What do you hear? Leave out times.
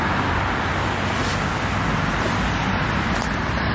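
Steady road traffic noise from cars circling the roundabout, a continuous low rumble.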